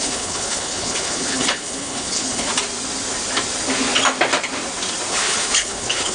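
Light metallic clicks and clinks of two-stroke V6 outboard crankshaft parts, bearings and seal rings, being handled on a steel crankshaft, with a quick flurry of clinks about halfway through, over a steady hiss.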